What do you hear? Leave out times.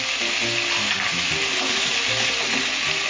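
Korean zucchini and sliced onion sizzling as they stir-fry in a nonstick frying pan.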